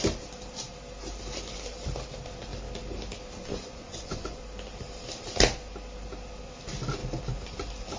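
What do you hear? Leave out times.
Plastic ear-muff cup being handled and fitted by hand: irregular small clicks, taps and scrapes.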